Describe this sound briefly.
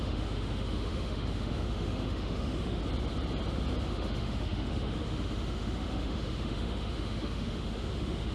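Steady drone of aircraft engines heard from inside the aircraft in flight.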